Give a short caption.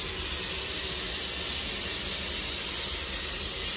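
Steady, loud hiss of steam venting from a 1908 Baldwin 4-4-0 narrow-gauge steam locomotive, over a low rumble.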